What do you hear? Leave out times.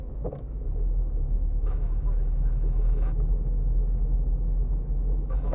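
Inside a car driving on wet roads: a steady low rumble of engine and tyres.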